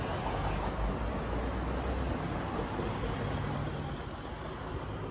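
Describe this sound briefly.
Steady street traffic noise, cars passing on the road below.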